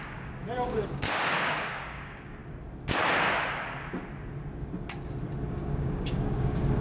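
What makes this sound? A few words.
rifle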